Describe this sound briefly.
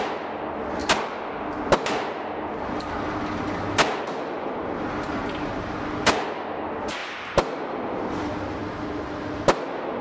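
Handgun fired slowly at an indoor range.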